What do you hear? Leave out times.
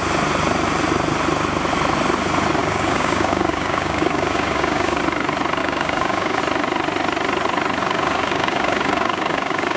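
Twin-engine rescue helicopter approaching overhead to land, its rotor and turbines running steadily.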